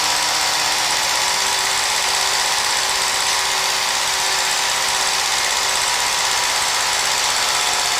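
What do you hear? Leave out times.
Film projector running with a steady mechanical whir and rattle.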